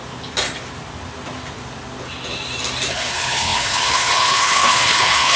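A homemade adjustable power supply for a car battery switching on as its clamps touch the battery: a short click about half a second in, then the unit's cooling fan spins up about halfway through with a rising whine and runs steadily, growing louder.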